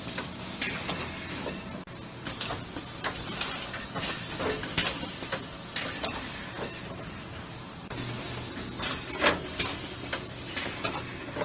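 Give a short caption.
Industrial production machinery running: a steady low hum with irregular clanks, clicks and short hisses of air.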